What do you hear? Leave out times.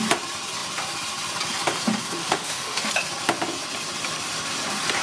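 Metal ladles and spoons clinking and scraping against bowls and pots as dessert toppings are scooped into a bowl, a scatter of short clicks over a steady background hiss.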